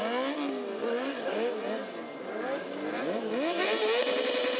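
Sport motorcycle engine revved up and down in quick rises and falls of pitch, then held at one steady high pitch from about four seconds in.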